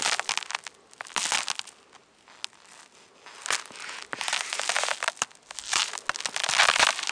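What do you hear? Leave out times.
Shoes crunching and crackling over a frosted, icy surface, in irregular bursts with quiet gaps between.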